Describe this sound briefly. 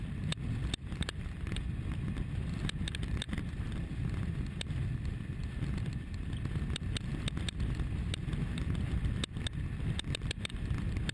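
Wind rushing over the camera microphone on a moving 2001 Kawasaki ZX-6R, with the bike's inline-four engine running underneath at steady cruising speed.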